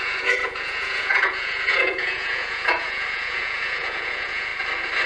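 Handheld spirit box, a radio sweeping through stations: steady radio static chopped by short blips every second or so as it skips from station to station.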